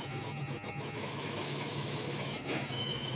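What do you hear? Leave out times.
Automatic napkin folding and packaging machine running: a steady low mechanical hum with high thin tones that come and go, and a sharp click or two.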